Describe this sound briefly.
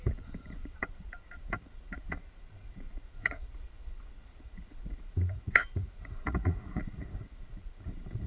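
Irregular knocks, thumps and rumbling handling noise.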